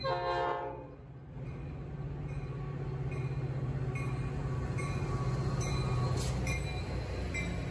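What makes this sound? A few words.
train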